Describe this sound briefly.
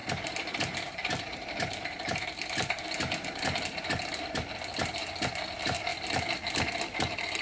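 Fleischmann toy steam engine running on compressed air, clattering at a rapid, even beat as it drives a small tinplate Wilesco carousel.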